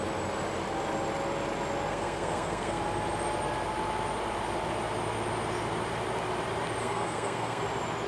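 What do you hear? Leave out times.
Inside a Scania OmniCity single-deck bus under way: the steady drone of its nine-litre five-cylinder diesel engine and drivetrain, with whines that slowly rise and fall in pitch.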